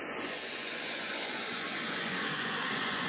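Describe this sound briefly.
Radio-controlled Hawker Hunter model jet taxiing, its engine running with a steady rushing hiss and a thin high whine that drifts slowly up and down in pitch.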